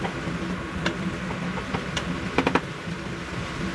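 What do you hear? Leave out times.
Sliced mushrooms and onions sizzling in oil in a nonstick frying pan, with irregular clicks and scrapes of a wooden spatula stirring them against the pan.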